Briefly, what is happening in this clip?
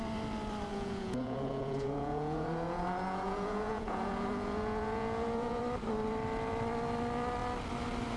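Kawasaki ZX-10R's inline-four engine revving through the gears while under way, its pitch climbing steadily and dropping back sharply at each gear change, several times over. Wind rushes steadily underneath.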